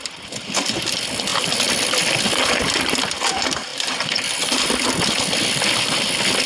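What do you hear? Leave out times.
Mountain bike riding over a rough, rocky dirt singletrack: tyres crunching over gravel and stones, with the bike rattling and knocking at every bump.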